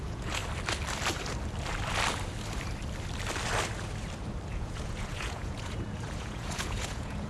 wugu, New Taipei City - The sound of the waves